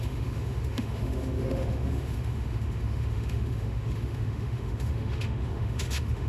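Steady low rumble of background noise with a few faint light clicks.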